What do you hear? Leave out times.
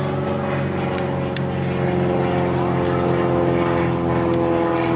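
A steady engine drone.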